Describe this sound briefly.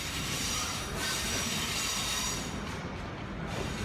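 Double-deck SNCF TER electric multiple unit (Regio 2N) rolling in along the platform and passing close by, growing steadily louder.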